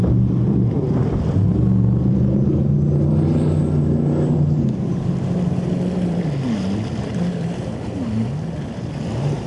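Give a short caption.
Motorboat engine running, its pitch rising and falling as the throttle changes.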